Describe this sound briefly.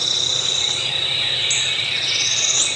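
Outdoor ambience of an insect's steady high-pitched drone, with birds chirping and singing short rising phrases over it.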